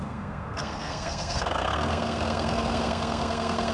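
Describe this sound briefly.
John Deere 85F four-wheel-drive tractor's engine running.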